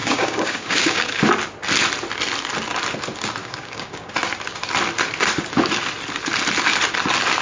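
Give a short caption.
Plastic courier pouch being torn open and crumpled by hand.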